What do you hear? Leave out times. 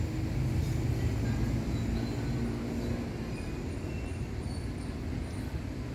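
Diesel engine of a truck-mounted mobile crane running with a steady low rumble.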